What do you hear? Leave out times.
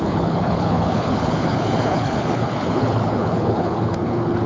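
Steady street traffic noise: cars and engines running and passing by.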